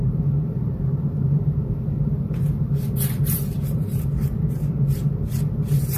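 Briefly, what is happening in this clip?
A steady low hum throughout, with scattered light clicks and scrapes from a plastic spoon and paint cups being handled.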